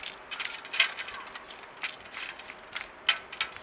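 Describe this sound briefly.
House sparrow pecking and cracking seed on a bird feeder's tray.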